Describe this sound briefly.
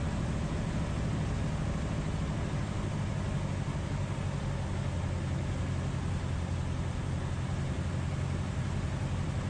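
Cub light aircraft's piston engine and propeller running steadily in cruise, heard loud from inside the cockpit with rushing air.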